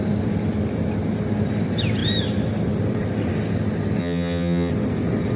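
Steady low rumble of outdoor river ambience, with one short arched, whistled bird call about one and a half seconds in.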